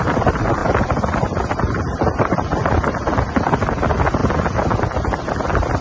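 Wind buffeting the microphone and water rushing past the hull of a small aluminium boat running at speed, a steady, rough rushing noise with no engine note standing out.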